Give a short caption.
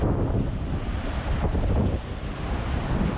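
Wind buffeting the microphone in a continuous low rumble, over the rushing noise of surf.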